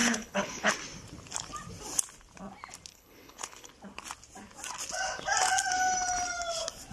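A rooster crows once, a long call starting about five seconds in, with scattered short clicks and brief sounds before it.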